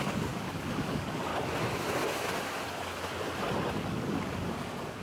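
Wind buffeting the microphone, with sea waves washing, a steady rushing noise that swells and eases a little.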